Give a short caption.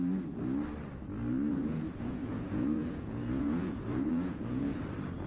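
Dirt bike engine revving hard under load in deep sand, its pitch climbing and dropping again and again as the throttle is worked and gears change, with a steady rush of wind over it.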